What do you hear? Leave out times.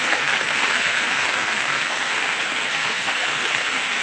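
Steady rain falling, an even hiss that keeps up without a break.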